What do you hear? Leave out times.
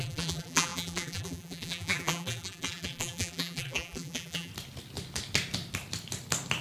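A masseur's hands tapping and slapping quickly on oiled skin, a dense run of crisp clicks.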